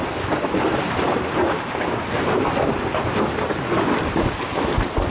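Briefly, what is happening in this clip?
Horses wading through a shallow creek, their hooves splashing the water in a continuous run of uneven splashes.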